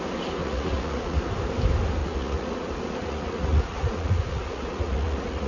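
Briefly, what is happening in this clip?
Honeybees buzzing steadily in a continuous hum around an opened hive as its frames are worked. Irregular low rumbles underneath.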